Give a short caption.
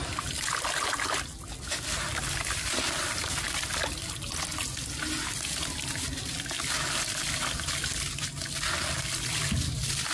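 Soft, dusty cement lumps crushed by hand and crumbling into a basin of water: steady splashing and sloshing as powder and crumbs fall in, with scattered small crunches.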